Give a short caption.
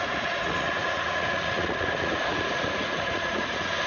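Kubota DC60 combine harvester running steadily as it cuts and threshes flattened, lodged rice. Its diesel engine is heard under a steady high whine.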